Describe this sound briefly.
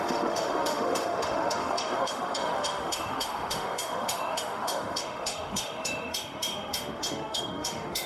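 Miniature train rolling along its 7.5-inch gauge track with a steady rumble of wheels on rail.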